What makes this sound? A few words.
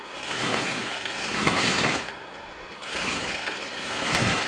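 sewing machine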